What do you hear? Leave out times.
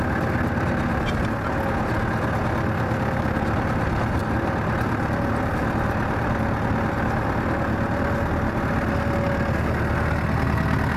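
Tractor engine running steadily while it pulls a moldboard plough through dry soil, heard close up from on the tractor, with a constant tone held over the engine note.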